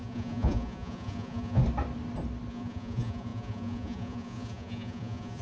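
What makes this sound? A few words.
wood and clamps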